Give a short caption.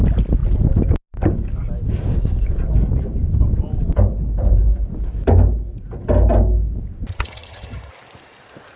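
Wind buffeting an action-camera microphone on a small boat on choppy water, a dense low rumble with water sloshing against the hull.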